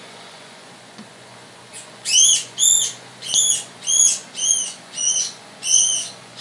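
Live rat squeaking in distress while a corn snake constricts it: about eight short, high-pitched squeaks, roughly one every two-thirds of a second, starting about one and a half seconds in.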